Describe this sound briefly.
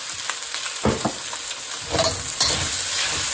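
Diced chicken sizzling in a hot wok, under the steady hiss of a handheld butane torch played over the meat for a smoky wok flavour.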